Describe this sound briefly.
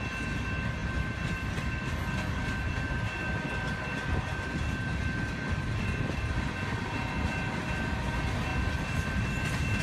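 Loaded coke hopper cars of a freight train rolling past with a steady low rumble and wheel clatter.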